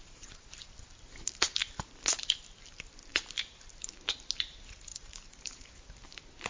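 Close-miked ASMR mouth sounds: irregular wet clicks and crackles.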